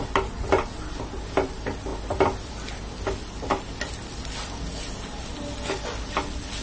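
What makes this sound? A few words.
stirring pan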